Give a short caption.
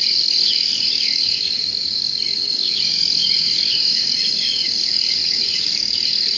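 Crickets and other insects chorusing: a steady high trill that drops out for a moment a few times, over a busier layer of softer chirps and pulses.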